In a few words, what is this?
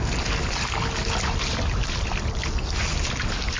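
river water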